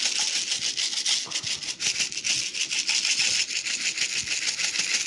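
Salt grinder being twisted, crunching coarse sea salt crystals in a continuous grainy rasp of rapid fine clicks.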